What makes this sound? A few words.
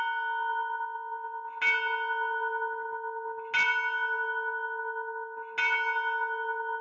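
bell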